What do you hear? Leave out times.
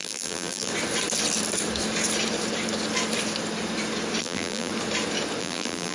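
Soft rustling of a thin plastic sheet and scattered light clicks of steel hand levers against a watch dial.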